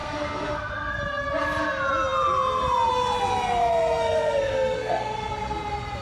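Fire engine siren wailing as it approaches: one slow rise and a long fall, then starting to climb again about five seconds in, with a second steady tone sounding under it.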